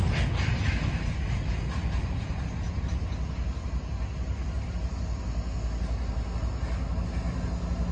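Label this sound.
freight train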